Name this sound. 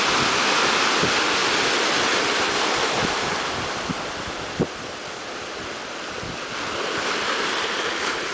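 ocean waves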